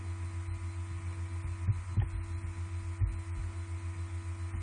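Steady low electrical hum in the recording, pulsing a few times a second, with a few faint knocks about two and three seconds in.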